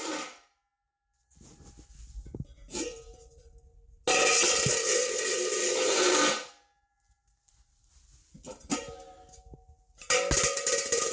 Sound effects > Objects / House appliances
METLImpt-Samsung Galaxy Smartphone, CU Hubcap, Drop, Spin Nicholas Judy TDC
A hubcap dropping and spinning.
Phone-recording, drop, spin, hubcap